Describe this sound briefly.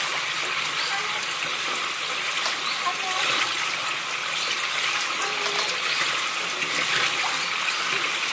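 Steady trickle of running water, with faint voices in the background.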